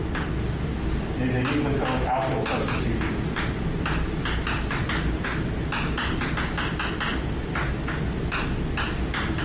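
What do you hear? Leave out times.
Chalk writing on a blackboard: a long run of short, sharp taps and scratches as words are written, over a steady low room hum.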